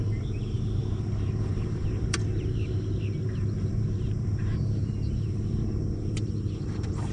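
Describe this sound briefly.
A steady low motor hum on a bass boat, even in pitch throughout, with a few faint sharp clicks over it.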